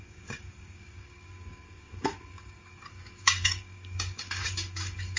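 Small metal tins and a stainless steel dog tag being handled: scattered clicks and clinks, a sharp one a little after two seconds, the loudest about three and a half seconds in, then a quick run of light clattering.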